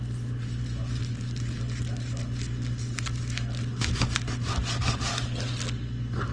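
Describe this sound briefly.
Sharp kitchen knife sawing through a sushi roll.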